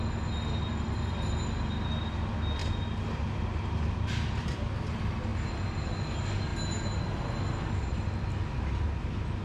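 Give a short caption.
Steady street traffic noise, with a few sharp taps of a knife against a wooden cutting board.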